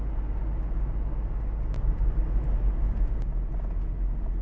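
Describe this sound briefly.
Camping car driving on the road: a steady low rumble of engine and tyre noise.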